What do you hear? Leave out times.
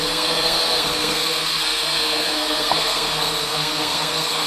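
Small toy quadcopter's electric rotors whirring with a high, steady whine.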